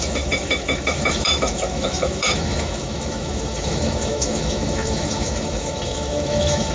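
Steady sizzle of food frying in a pan on the stove, with a quickening run of light clicks and two sharp knocks about one and two seconds in, like a utensil against a bowl.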